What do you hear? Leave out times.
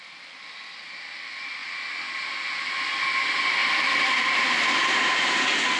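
A pair of SBB Cargo E474 electric locomotives running light pass close by. A steady high whine sits over wheel-on-rail noise.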